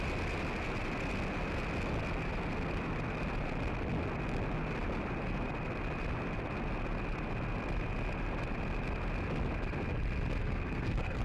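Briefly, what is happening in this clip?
A vehicle driving steadily on a gravel road.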